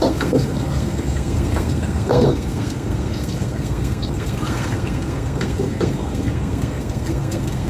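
Metal ladle knocking against a steel wok: two knocks near the start, a louder clank about two seconds in, then a few soft taps, over a steady hiss.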